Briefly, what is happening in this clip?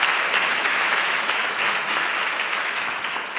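Concert hall audience applauding.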